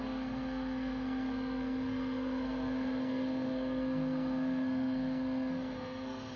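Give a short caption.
Diesel truck engine running steadily at raised revs, with the silo tanker's compressor blowing air for a wood-pellet delivery: a loud, even drone.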